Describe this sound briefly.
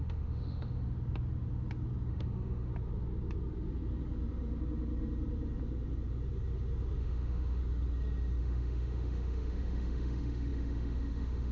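Steady low engine rumble that does not change.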